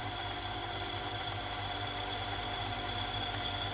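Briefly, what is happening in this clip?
CNC-converted Sieg Super X3 mill-drill running its spindle at about 800 RPM while a lathe tool turns a taper on a 6061 aluminum rod, a steady machine sound with a high-pitched whine.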